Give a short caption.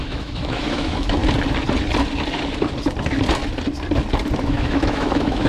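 Mountain bike rolling fast over a rocky trail: a steady rush of tyre and wind noise, broken by frequent sharp knocks and rattles as the wheels hit rocks.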